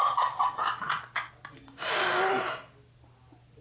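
A person's muffled laughter into cupped hands: a quick stuttering run of bursts over the first second or so, then one longer held cry about two seconds in.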